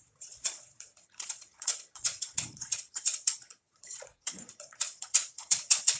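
Wire whisk beating a thin batter of gram flour, yogurt and water in a glass bowl: quick, rhythmic scraping and sloshing strokes, with a couple of short pauses. The batter is being whisked thin and free of lumps for kadhi.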